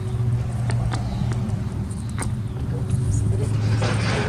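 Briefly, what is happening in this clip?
A few small metal clinks from a light chain being worked around a log under a model logging arch's axle, over a steady low hum.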